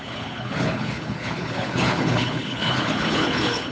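Marker pen drawing on a whiteboard: faint squeaking and scraping strokes over a low steady background rumble.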